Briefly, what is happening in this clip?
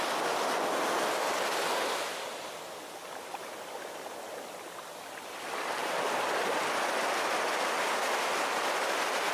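Ocean surf.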